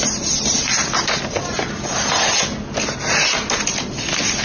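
A sheet of paper rustling and crinkling as hands fold it in half and run along the crease on a tabletop, in a few soft rustles with small crackles.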